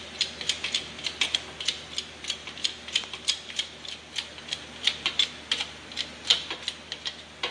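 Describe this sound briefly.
Jack-driven shop press pressing an upper control arm bushing into its control arm: rapid, irregular clicking and ticking over a steady low hum.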